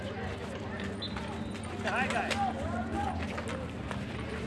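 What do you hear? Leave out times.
Indistinct chatter of players and onlookers at an outdoor ball hockey game, with sharp clacks of hockey sticks and ball on asphalt.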